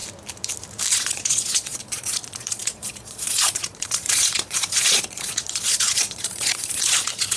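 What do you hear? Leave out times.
Thin aluminium foil wrapper of a chocolate surprise egg crinkling and tearing as fingers peel it off the egg.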